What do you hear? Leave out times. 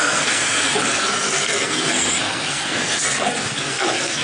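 Electric 1/10 RC buggies racing on a clay track: steady high-pitched motor and tyre noise.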